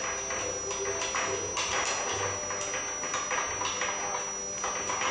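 Irregular light taps and knocks from a toddler's hands patting and gripping a wooden cabinet, with the loudest knocks about one and a half seconds in and near the end.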